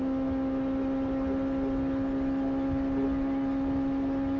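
Kawasaki sport motorcycle's engine running at a steady cruising speed, holding one even note with no change in revs, over low rumbling wind noise on the microphone.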